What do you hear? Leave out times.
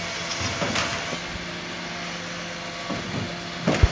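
Rear-loading bin lorry running steadily, with a low hum, while wheelie bins are handled at its back: scattered clunks and bangs of plastic bins.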